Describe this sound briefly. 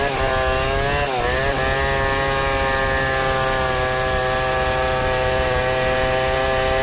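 Stihl 070 two-stroke chainsaw ripping lengthwise through an acacia mangium log.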